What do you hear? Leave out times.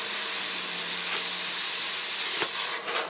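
Handheld plasma cutter cutting sheet metal freehand: the arc and air jet give a loud, steady hiss.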